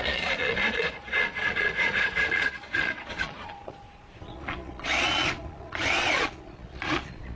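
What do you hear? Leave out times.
Cordless drill driving screws into wooden boards.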